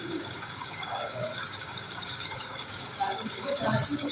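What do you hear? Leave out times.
Newborn baby sucking and swallowing sweet fluid from a nipple on a syringe, with faint, intermittent wet sucking sounds.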